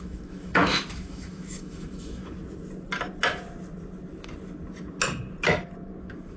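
Small steel hand tools tapping and clinking against the steel tool rest of a belt grinder: about five sharp metallic clinks, a couple ringing briefly, over a faint steady hum.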